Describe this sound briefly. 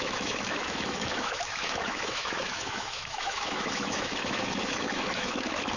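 Tap water pouring steadily into a basin of bean sprouts while hands stir and lift the sprouts in the water, with small splashes.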